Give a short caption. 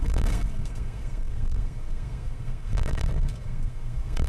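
Ashok Leyland 1613 truck's diesel engine running under way, heard from inside the cab as a loud, steady low drone.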